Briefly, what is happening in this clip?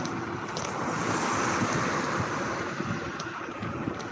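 Steady wind and road noise on a moving scooter, with passing cars swelling up and fading away.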